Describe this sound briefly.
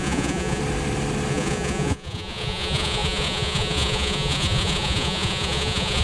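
Cessna 172's piston engine and propeller droning steadily in cruise flight, with the rush of airflow.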